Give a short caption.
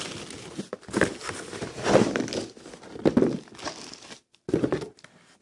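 Plastic wrapping crinkling and a cardboard box rustling in irregular bursts as a boxed canister filter is worked out of its packaging.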